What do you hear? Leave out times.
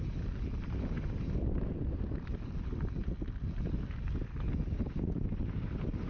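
Wind noise on the microphone over a mountain bike's tyres rolling on a rocky, gravelly trail, with many small clicks and knocks from stones and the bike rattling over the rough ground.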